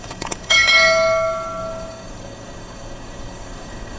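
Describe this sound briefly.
Steel tools clinking against each other and the stainless-steel counter: a long cake knife and a long steel ruler.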